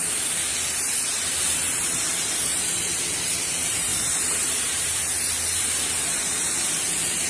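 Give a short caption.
Compressed-air spray gun with a suction-feed cup atomising black matte automotive lacquer: a steady hiss of air and paint mist.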